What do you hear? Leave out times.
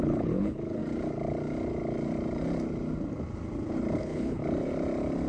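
Dirt bike engine ridden hard along a rough single-track.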